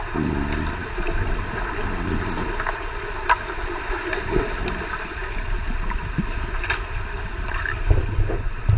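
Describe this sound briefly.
Underwater sound of a swimming pool during an underwater hockey game, heard through a submerged camera: a steady muffled rush of water with scattered sharp clicks and knocks, and low churning swells now and then as players with fins swim past.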